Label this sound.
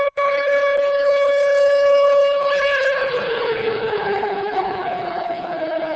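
siren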